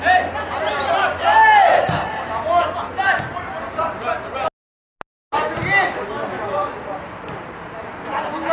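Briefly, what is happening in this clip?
Several voices shouting short calls across a football pitch during play, players and the bench calling out, with a few dull thuds of the ball being kicked.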